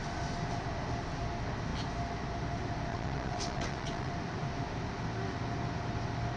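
Odakyu Odawara Line commuter train heard from inside the carriage while running: a steady rumble with a faint high whine, and a few brief clicks about one and a half and three and a half seconds in.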